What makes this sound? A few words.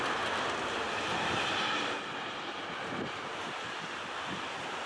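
freight train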